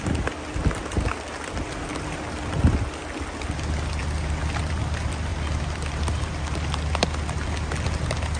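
Rain falling on the leaves and ferns of a forest floor: a steady hiss of rain with scattered sharp drip ticks. A low steady hum comes in about three and a half seconds in.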